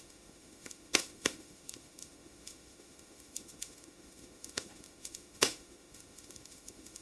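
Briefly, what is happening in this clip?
Fireplace fire crackling: scattered small snaps over a faint low rustle.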